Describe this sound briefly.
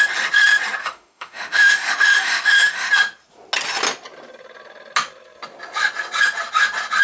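Hand file stroking back and forth across the edge of a cast aluminium end casing clamped in a vise, dressing and blending a freshly trimmed edge. The rhythmic rasping comes in runs of strokes with a slight ringing note and short pauses.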